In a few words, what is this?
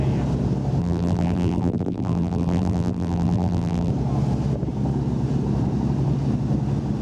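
boat engine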